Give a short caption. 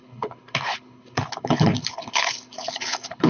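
Hands handling foil-wrapped trading-card packs and cardboard card boxes.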